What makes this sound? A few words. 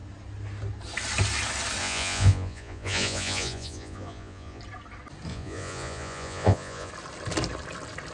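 water tap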